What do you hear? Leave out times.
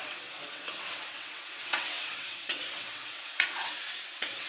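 Chicken curry sizzling and frying in a metal kadai over a gas flame.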